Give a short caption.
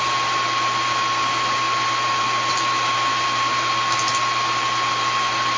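Steady background hiss with a constant thin tone and a faint low hum underneath, unchanging throughout: the recording's noise floor while nothing else happens.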